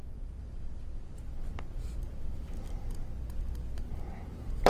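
Knitting needles clicking and tapping against each other as stitches are worked, with yarn rustling softly between them; a louder click comes near the end.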